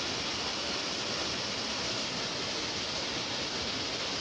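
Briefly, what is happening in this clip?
A 120 TPH stone crusher plant running: the crusher, screens and conveyors together make a steady, loud, dense noise that never lets up.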